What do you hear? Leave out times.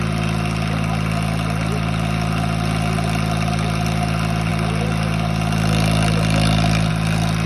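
Swaraj 855 tractor's three-cylinder diesel engine running under heavy load, hauling a fully loaded paddy trolley, at a steady pitch.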